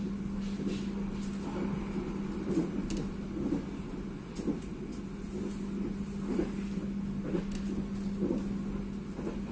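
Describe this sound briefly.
Passenger train coach running: a steady low rumble with a steady hum, overlaid by irregular knocks and rattles.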